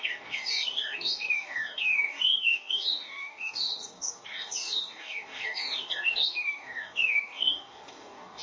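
Caged bicudo (great-billed seed-finch) singing: a rapid, unbroken warble of short downward-sliding whistled notes that stops about seven and a half seconds in.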